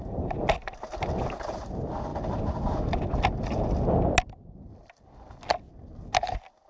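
Mountain bike riding fast down a dirt singletrack: a loud rushing of wind and tyres on dirt, with sharp rattling clicks from the bike over bumps. The rushing drops away suddenly about four seconds in, leaving quieter rolling and a couple more clicks.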